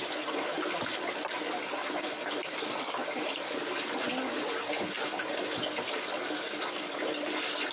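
Steady running water, with a few sharp clicks and knocks over it, the loudest about one and a half seconds in.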